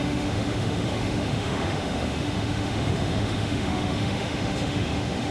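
Steady cabin noise inside a Boeing 747-400 with its engines running on the ground before takeoff: an even rush over a low hum.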